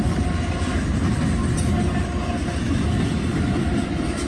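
Amtrak passenger cars passing close by at speed, their wheels running steadily and loudly over the rails.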